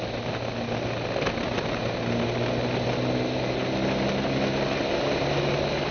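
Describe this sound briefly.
Motorcycle engine running under way with wind noise on the microphone.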